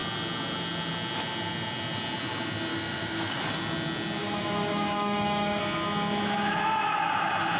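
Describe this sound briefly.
Steady low electrical hum from the machine.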